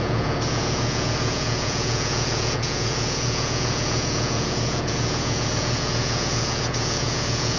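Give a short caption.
Iwata LPH 400 gravity-feed HVLP spray gun spraying paint, a steady loud hiss over a low hum.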